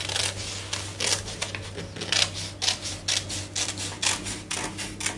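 Scissors cutting along a curved line through brown pattern paper: a steady run of snips, about two a second.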